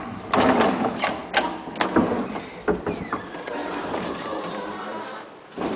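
The collapsible metal scissor gate of an old lift car rattling and clanking as it is worked by hand, with a burst of sharp metallic clicks in the first few seconds, then a steadier mechanical running noise that stops shortly before the end.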